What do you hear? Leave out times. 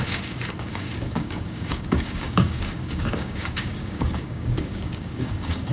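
Scattered light clicks and scuffs of dogs moving about and playing on a rug and wooden floor, a Great Dane puppy among them.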